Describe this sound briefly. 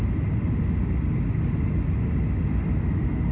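Steady low rumble of a Boeing 737-900ER's CFM56 engines and the airflow, heard inside the cabin at a window seat over the wing, on approach with the flaps extended.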